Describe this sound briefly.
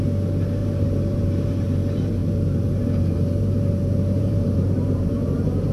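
Komatsu PC200 hydraulic excavator heard from inside the cab: the diesel engine runs steadily under a constant high hydraulic whine, with a few sharp clicks and knocks from the machine as it works.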